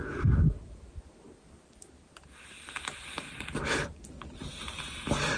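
A person drawing on pod vapes and breathing the vapor out: soft airy hisses of inhaling and exhaling. A louder low puff of breath comes about half a second in, and a longer draw runs from about two and a half to four seconds in.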